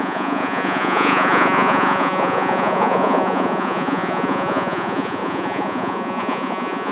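Distant road traffic: a steady rushing noise that swells about one and a half seconds in, like a vehicle going by, then slowly fades.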